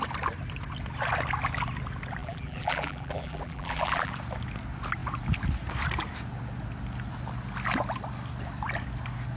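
Shallow water in a plastic kiddie pool splashing and sloshing in irregular bursts as a dog wades through it and noses at floating toys, over a steady low hum.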